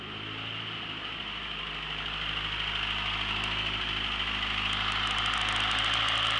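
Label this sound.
car engine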